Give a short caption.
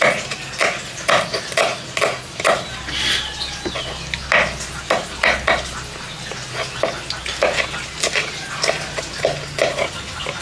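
Kitchen knife chopping fresh chillies on a wooden cutting board: irregular single knocks of the blade on the board.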